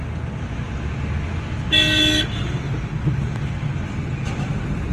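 A vehicle horn honks once, a single blast of about half a second about two seconds in, over the steady low rumble of the car's engine and tyres heard from inside the cabin.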